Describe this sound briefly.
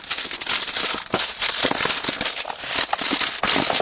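Chocolate wrapper crinkling while squares of white chocolate are snapped off and dropped into a stainless steel mixing bowl, a run of crackles with many small clicks.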